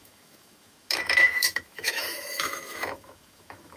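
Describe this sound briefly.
Brass parts of an antique blowtorch's hand air pump and fittings clicking and scraping as they are worked and screwed together.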